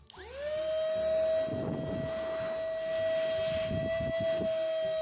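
Motor of a small handheld cordless vacuum cleaner and dust blower, running in blow mode, switched on about a third of half a second in. Its whine rises quickly and then holds a steady high pitch at full power.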